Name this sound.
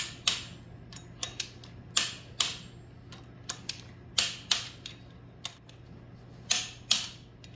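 torque wrench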